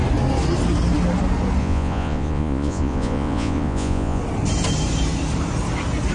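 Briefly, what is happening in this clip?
Inside a moving city bus.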